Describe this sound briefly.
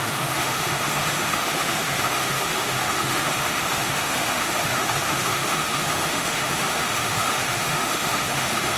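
Small creek running over rocks, with a steady, even rush of water from a low cascade.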